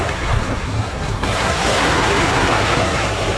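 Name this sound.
waves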